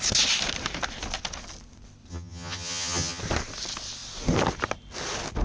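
Handling noise: irregular rustling and scraping with several sharp knocks and clicks, the loudest knock about four seconds in.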